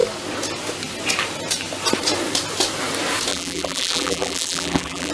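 Light scattered clicks and scuffles of a puppy moving about on a wooden floor, with a brief rustle about three and a half seconds in as it comes close.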